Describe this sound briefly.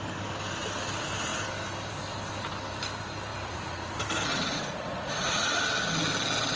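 Wood lathe's motor running with a steady hum while a hand chisel cuts into the spinning palm wood.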